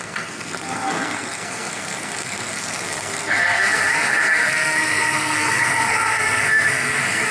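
Chris King Ring Drive rear hub freewheeling as the rear wheel spins. It is quieter at first, then from about three and a half seconds in it gives a loud, steady, high-pitched buzz.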